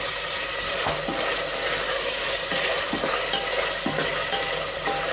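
Parboiled lamb cubes sizzling in olive oil in a stainless steel pot as a wooden spoon stirs them, with a few sharp knocks of the spoon against the pot about a second in and near four seconds in.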